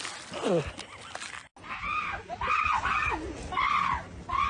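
Water splashing as a husky plunges off a stone ledge into a lake, with one falling cry over the splash. Then, after a cut, about five short, high, arching calls in quick succession.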